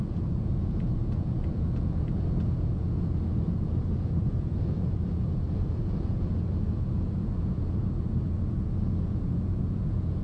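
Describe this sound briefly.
Steady low drone inside the cabin of a BMW 750d xDrive cruising at motorway speed, with road and tyre noise and the hum of its quad-turbo straight-six diesel. It holds an even level throughout.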